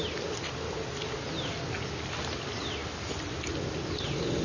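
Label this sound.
bird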